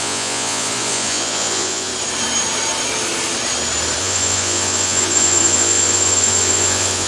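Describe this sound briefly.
Portable table saw running and ripping thin strips off a pine board. Its high motor whine dips in pitch and recovers several times, with three louder stretches as the blade cuts.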